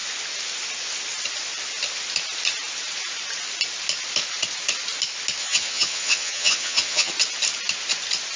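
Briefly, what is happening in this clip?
A knife chopping and tapping into bamboo.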